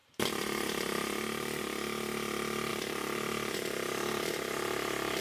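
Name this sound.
air hammer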